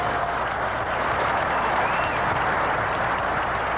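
Studio audience applauding, a steady even wash of clapping.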